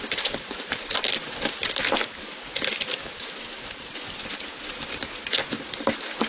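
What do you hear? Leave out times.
Masking tape being pulled from the roll, pressed and crinkled onto a metal hole punch and snipped with scissors: irregular small crackles and clicks.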